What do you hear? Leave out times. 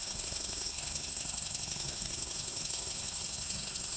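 PM Research model mill engine, a single-cylinder horizontal engine, running on compressed air with a rapid exhaust chuff and rattle.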